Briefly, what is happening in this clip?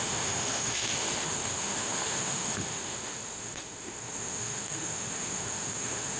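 Insects buzzing steadily in one high, even band over the continuous rush of a river, with a few scattered sharp clicks at irregular intervals.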